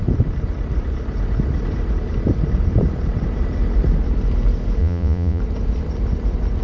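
Low, steady rumble of a car driving along a road, heard from outside its side window, with wind gusting on the phone's microphone.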